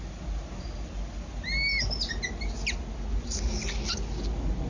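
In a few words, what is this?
animal chirps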